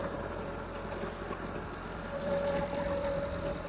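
Massey Ferguson 385 tractor's diesel engine running steadily as the tractor drives across the field, a little louder about two and a half seconds in.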